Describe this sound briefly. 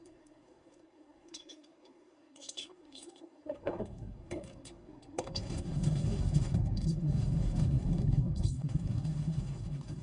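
Small metal carburettor parts clinking and jangling as they are handled and set down on a workbench.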